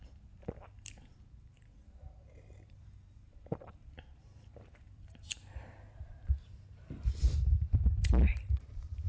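Small gulps and mouth clicks of someone sipping a drink from a glass, a few seconds apart. About six and a half seconds in comes a much louder stretch of low rumbling and breathy noise close to the microphone.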